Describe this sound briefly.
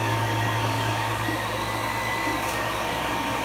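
Creality Ender 3D printer running mid-print: its cooling fans give a steady whir with a constant hum, while the stepper motors add thin whining tones that shift in pitch as the print head moves.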